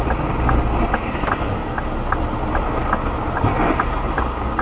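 A car's turn-signal indicator ticking evenly, about two and a half ticks a second, over the low rumble of the engine and road heard inside the car.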